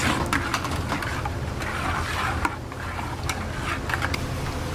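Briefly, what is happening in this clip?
Metal ladle and spatula clicking and scraping against a steel wok while a sauce is stirred: a run of irregular light clicks with short stretches of scraping.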